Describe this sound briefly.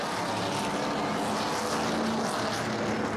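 NASCAR Craftsman Truck Series V8 race engines running in a steady, loud drone as trucks circulate, with slowly gliding engine pitch. Short high-pitched zips from pit-crew air guns come through during the tyre change.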